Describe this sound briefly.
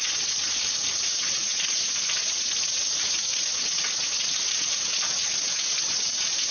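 Steady rain falling, an even, unchanging hiss.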